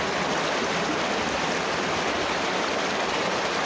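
Steady rushing of a stream flowing over rocks.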